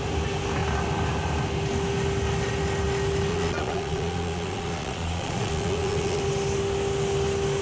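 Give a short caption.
Lathe running with a steady hum while an aluminium pot body is turned on it, the hand-held cutting tool scraping and shaving metal chips off the spinning pot.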